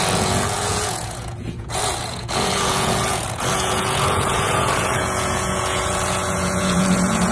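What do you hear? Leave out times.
A Rapala cordless electric fillet knife runs in bursts as its blades saw through a bluegill.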